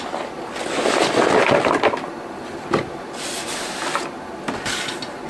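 Chopped raw vegetables being scraped off a plastic cutting board with a knife and hand and dropped into a bowl: irregular scraping and light clattering, busiest about one and a half seconds in, with a few sharp clicks.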